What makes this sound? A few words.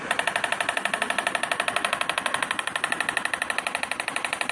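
beauty machine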